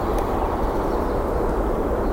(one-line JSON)
{"title": "dortmund-applerbeck, garden party, strolling - dortmund-applerbeck, garden", "description": "strolling in a park-like garden, horses nearby. finally slowly approaching a garden party.\nrecorded june 21st, 2008.\nproject: \"hasenbrot - a private sound diary\"", "latitude": "51.49", "longitude": "7.59", "altitude": "131", "timezone": "GMT+1"}